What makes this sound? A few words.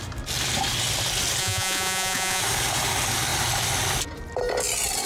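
rice and tap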